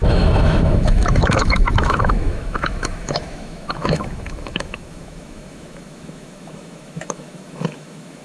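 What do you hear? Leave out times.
A sudden burst of water rushing and splashing close to the microphone, as from a kayak's paddle strokes beside a camera held near the water surface. After it come scattered sharp clicks and knocks.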